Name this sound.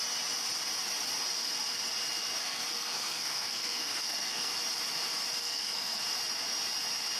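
noise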